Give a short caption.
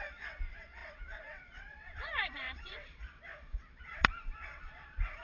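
A team of Siberian huskies yelping and barking together in a dense, continuous clamour. This is the excited din of sled dogs at hookup, eager to run.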